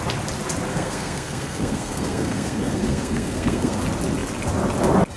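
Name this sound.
thunderstorm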